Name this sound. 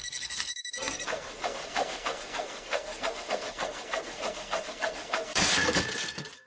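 crash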